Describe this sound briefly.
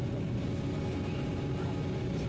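Cabin noise inside an Embraer E190 airliner in flight: the steady drone of its CF34 turbofan engines and rushing airflow, even and unbroken, with a few faint steady hums on top.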